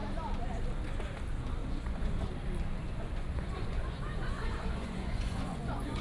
Yuanli Station, Yuanli Township - Walking at the station
Walking at the station, Many high school students
Yuanli Township, Miaoli County, Taiwan, 19 January 2017